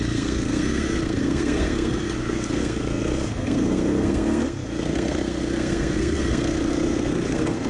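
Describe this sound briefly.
Husqvarna FX 350 four-stroke single-cylinder dirt bike engine running under changing throttle, its pitch rising and falling again and again as the rider opens and closes the throttle. Occasional knocks and clatter come from the bike bouncing over rocks.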